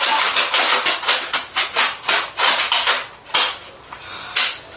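Nerf blaster firing foam darts in quick succession, sharp clacks about four a second, slowing to two last shots near the end.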